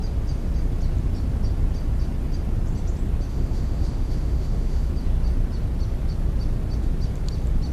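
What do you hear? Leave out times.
Trail camera's own recording of the bush: a steady low hum and hiss.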